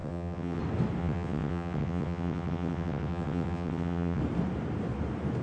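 New York City subway 2 train running on elevated track, heard from inside the car: a steady, low rumble of wheels on the rails.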